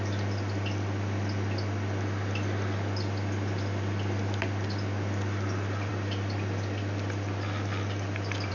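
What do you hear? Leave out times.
Marine reef aquarium running: a steady low hum under water trickling and dripping.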